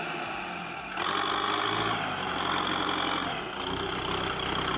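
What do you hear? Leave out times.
Kubota M6040SU tractor's four-cylinder diesel engine running steadily while pulling a trailer.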